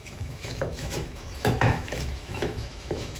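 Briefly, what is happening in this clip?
A rubber strap wrench turning a stuck Moen Eva faucet handle loose: irregular clicks, knocks and rubbing of the wrench and the metal handle parts.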